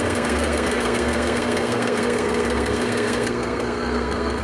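Electric stand mixer running steadily, its twin beaters whipping heavy cream in a stainless steel bowl. The motor switches off near the end, the cream whipped to stiff peaks.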